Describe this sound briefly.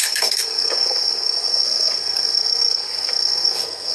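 Crickets chirring steadily in one continuous high note.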